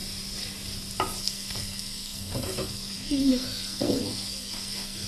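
Chopped garlic sizzling in hot oil in a non-stick frying pan, fried to light brown, with a wooden spatula stirring and scraping through it about four times.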